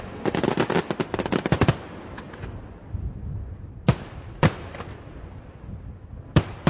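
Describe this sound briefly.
Daytime aerial fireworks.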